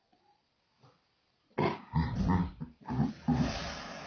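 A person's loud wordless vocal sounds, several uneven bursts beginning about two seconds in after near silence, the last ones breathy.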